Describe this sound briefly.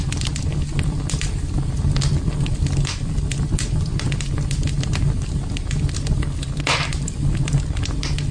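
Wood campfire crackling: a steady low rumble of burning under frequent small snaps, with two sharp, louder pops.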